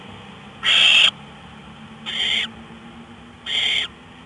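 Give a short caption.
Barn owl nestlings giving their rasping, hissing begging calls (the 'snoring' of young barn owls).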